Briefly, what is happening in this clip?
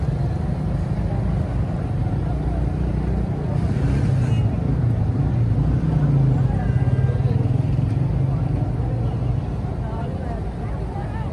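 Busy street-stall ambience: a steady low rumble of road traffic with people talking in the background, over samosas deep-frying in a large wok of oil.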